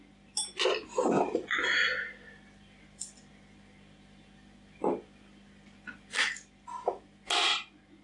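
Handling of a clear plastic cup and a long brush while coaxing a tarantula sling out: a handful of short, scattered plastic taps and clicks, the sharpest about six and seven seconds in.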